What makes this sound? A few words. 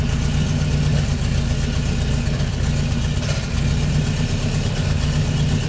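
car engine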